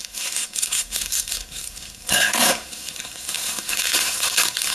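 Scissors cutting open a white mailer packet and the packaging crinkling as it is handled, with a loud rip about two and a half seconds in and a sharp crackle near the end.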